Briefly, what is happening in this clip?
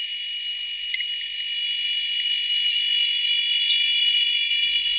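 Steady high-pitched drone made of many close tones, with a chirring, insect-like quality.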